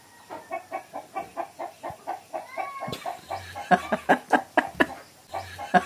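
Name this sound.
chicken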